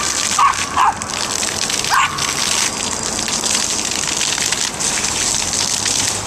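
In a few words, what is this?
dog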